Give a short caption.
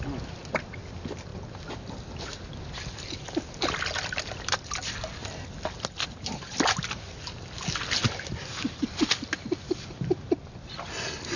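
Boots squelching and splashing through mud and shallow water, in irregular steps, over a steady low rumble.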